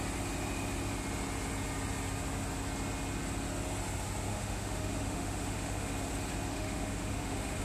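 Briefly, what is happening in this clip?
Mitsubishi Fuso 8DC9 V8 diesel engine of a transit mixer truck idling steadily.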